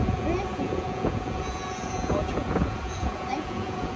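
Amusement-ride car moving, with a steady electric hum and low rumble, and scattered voices over it.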